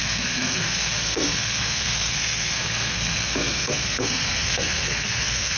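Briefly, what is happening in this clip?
Whole shrimp and garlic frying in a nonstick wok with a steady sizzle.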